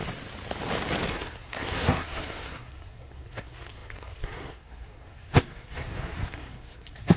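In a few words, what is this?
corn cobs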